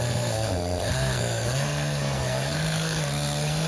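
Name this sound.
chainsaw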